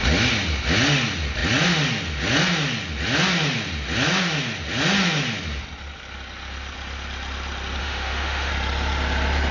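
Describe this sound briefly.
2005 Kawasaki Z750 inline-four engine idling steadily.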